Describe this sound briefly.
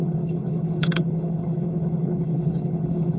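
Steady low hum of room tone with a couple of faint clicks.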